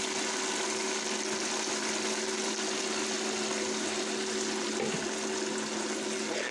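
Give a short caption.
Tomato, garlic, ginger and green-chilli paste sizzling as it hits hot oil and fried onions in an aluminium pot, the sizzle slowly dying down, with a faint steady hum underneath.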